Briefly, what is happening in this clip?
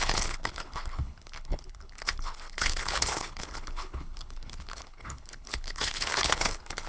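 Foil wrappers of Optic Fast Break basketball card packs being torn open and crinkled by hand as the cards are pulled out.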